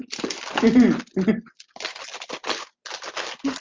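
Plastic snack packaging crinkling and rustling as packets are handled and pulled from the box, with voices talking in the first part.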